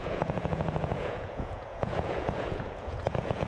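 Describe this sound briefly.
Bursts of rapid fire from a belt-fed machine gun.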